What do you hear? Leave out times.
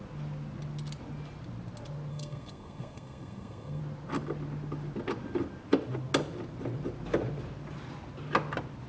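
Scattered light clicks and taps of a screwdriver and a plastic glovebox as the glovebox is screwed back into a car's dashboard with self-tapping screws.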